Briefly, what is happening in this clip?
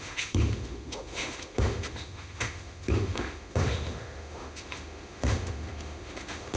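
A light inflatable air volleyball being struck by hand during a rally.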